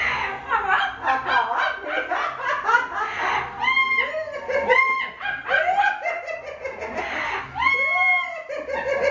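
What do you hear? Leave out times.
Amazon parrot calling nonstop in a laugh-like chatter of rising and falling squawks.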